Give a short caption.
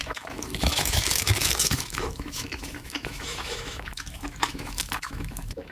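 Close-miked eating of spicy Buldak cup noodles: slurping the noodles and wet chewing, with several louder spells of slurping and mouth sounds.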